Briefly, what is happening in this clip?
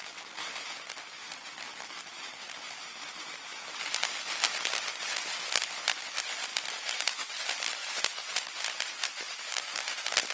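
Black Cat 1.21 Gigawatts 200 g fireworks fountain burning, first as a steady hiss.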